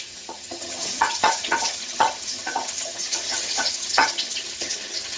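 Chopped onion and green pepper sizzling in hot oil in a frying pan as they are sautéed, with a steady hiss broken by many irregular crackles and clicks as a wooden spatula stirs them.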